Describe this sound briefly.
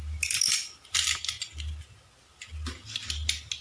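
Clear plastic candy jar being handled and turned over on a concrete floor: a series of brief scrapes, knocks and light clicks of hard plastic.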